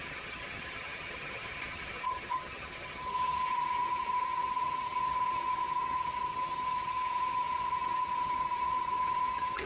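Hallicrafters S-40A shortwave receiver's speaker giving a steady hiss. Two short beeps come in, then a steady high-pitched tone as the signal generator's modulated signal is tuned in on the receiver. The tone cuts off suddenly near the end.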